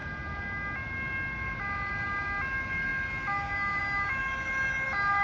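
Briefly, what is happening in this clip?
Ambulance two-tone sirens switching back and forth between a high and a low pitch over a low road-traffic rumble, growing louder as each ambulance approaches.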